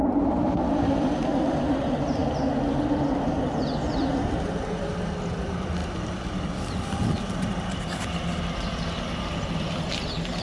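Motor scooter engine running as it rides up and slows to a stop, a steady low hum.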